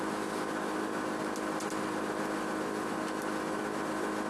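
A few faint light clicks as a compression nut and plastic water line are worked by hand against a fridge's water inlet fitting: a quick cluster a little under two seconds in and a pair past three seconds. Under them runs a steady hum.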